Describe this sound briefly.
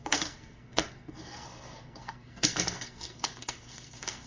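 Cardboard retail boxes of Panini Prizm basketball cards being handled on a table. Irregular sharp knocks and taps as the boxes are moved and set down.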